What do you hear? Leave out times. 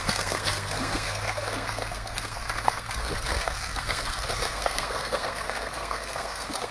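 Dogs running and splashing through shallow seawater: a steady wash of splashing with scattered sharper splashes.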